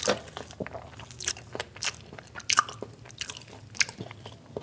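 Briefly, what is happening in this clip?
Close-miked eating of mutton biryani by hand.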